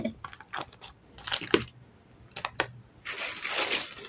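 Paper wrapping and packaging rustling and crinkling as it is handled: scattered light rustles and taps, then a longer stretch of crinkling over the last second or so.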